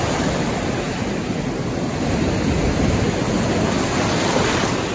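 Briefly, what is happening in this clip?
Ocean surf: waves breaking and foamy water washing up over the sand, a steady rushing noise.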